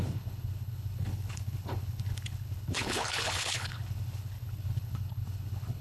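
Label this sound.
fish splash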